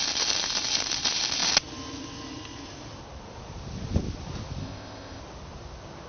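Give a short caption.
Self-shielded flux-cored arc welding with a Lincoln Power MIG 210 MP: the arc crackles steadily as a weave bead fills a gap in the railing joint.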